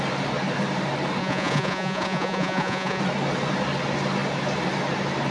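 Steady low mechanical hum over an even hiss, without change.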